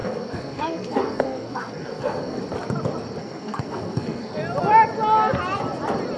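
Girls' voices shouting and calling across a soccer field during play, with several loud, high-pitched calls in the last three seconds.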